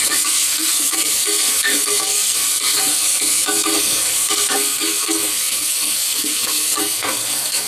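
Sliced onions sizzling in hot oil in a pan while a spoon stirs them, with repeated irregular scrapes and clinks of the spoon against the pan over a steady hiss. The onions are being sautéed toward golden brown.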